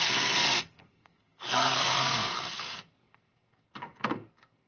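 Small cordless power tool whirring in two runs of about a second and a half each, backing out the 10 mm bolts that hold the radiator fan assembly. A few short knocks follow near the end.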